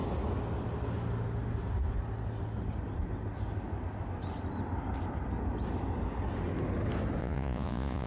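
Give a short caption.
Outdoor road traffic.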